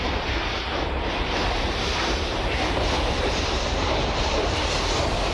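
Steam engine running: a loud, steady rush of steam noise over a heavy low rumble.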